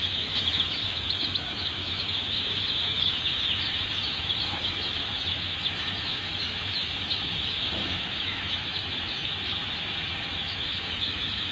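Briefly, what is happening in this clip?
A large flock of four-day-old chicks peeping all at once: a steady, dense chorus of high chirps.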